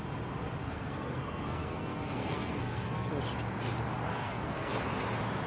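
Steady street traffic noise with a low, even rumble and no single standout event.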